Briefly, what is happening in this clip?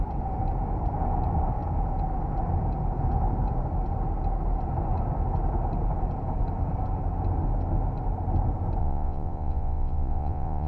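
Steady driving noise inside the cabin of an Opel Insignia Country Tourer cruising at motorway speed: a low, even rumble of road, tyres and drivetrain.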